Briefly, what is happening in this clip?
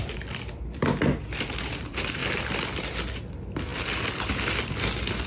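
Plastic courier mailer bag rustling and crinkling as it is torn open and a box is pulled out of it.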